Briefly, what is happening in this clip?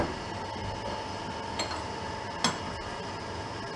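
Metallic clinks and taps from a brake disc and tooling being handled on a lathe chuck: a few clicks.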